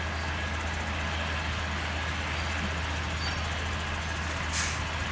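Heavy truck's diesel engine idling, a steady low drone that stops abruptly near the end.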